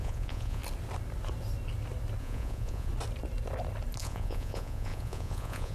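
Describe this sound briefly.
Close-up chewing and biting of a crispy fried battered sausage (Korean-style corn dog), with scattered crunches throughout over a steady low hum.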